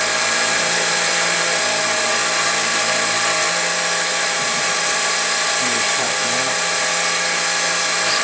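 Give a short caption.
Syil X3 CNC mill's spindle running a 3 mm carbide end mill through aluminium bar, a steady whine with the cutting noise of the tool as it pocket-mills a hex hole under cutting fluid.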